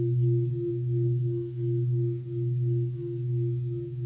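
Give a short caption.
A meditation gong's long ringing decay: a low, steady hum with a higher overtone, wavering in a slow, even pulse and fading gradually. It is rung to close the meditation part of the session.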